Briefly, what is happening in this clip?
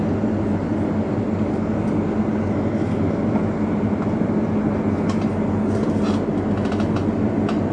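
Steady low mechanical hum, like a motor or fan running.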